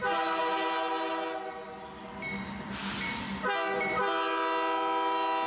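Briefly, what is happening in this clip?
Norfolk Southern diesel freight locomotive's air horn as the train approaches.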